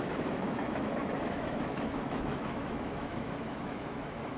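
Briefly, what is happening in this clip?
Freight train of autorack cars rolling past close by: a steady rumble and rattle of steel wheels on the rails.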